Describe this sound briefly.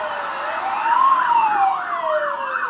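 Emergency vehicle siren in a slow wail.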